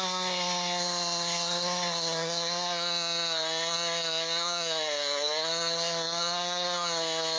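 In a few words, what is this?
chainsaw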